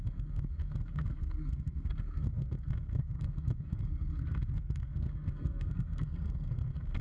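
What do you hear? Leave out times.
Dog scooter rolling fast over a rough gravel and mud trail: a loud, steady rumble full of rattles and clicks from the wheels and frame.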